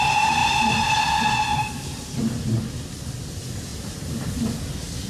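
Steam locomotive whistle sounding one steady blast of about two seconds, then the rumble of the carriage running along the track with a few soft knocks, heard from inside the coach.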